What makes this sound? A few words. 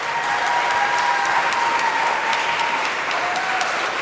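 audience applause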